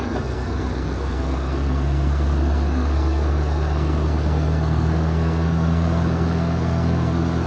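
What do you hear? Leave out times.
Old Toyota Dyna dump truck's engine held at raised, steady revs to drive the tipping hoist.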